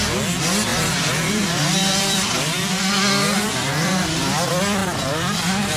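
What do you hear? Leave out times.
Several mini dirt bike engines revving up and down as the small bikes ride past, their pitches rising and falling and overlapping.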